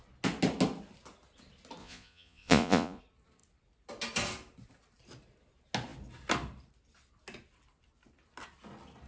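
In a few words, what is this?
kitchen clatter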